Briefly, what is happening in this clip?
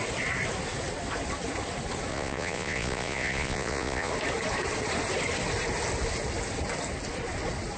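Steady rush of wind and water around a sailboat moving under sail in a strong breeze.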